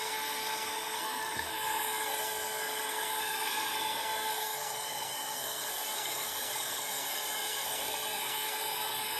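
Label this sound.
hair dryer brush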